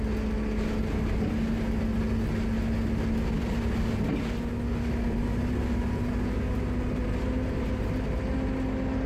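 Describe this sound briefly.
Volvo B7TL double-decker bus under way, heard from inside the passenger saloon: a steady drone of engine and road noise with a loud vacuum-cleaner-like whine, the 'hoover', that rises slowly in pitch.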